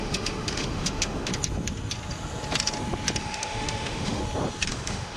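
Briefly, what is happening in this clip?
Wind buffeting a head-mounted camera's microphone up in a utility bucket, over a steady low drone. Scattered short clicks and knocks come from a hot stick being worked against line hardware.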